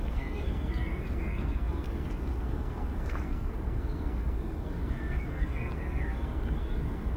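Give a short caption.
Steady low outdoor rumble with faint, scattered bird chirps coming and going.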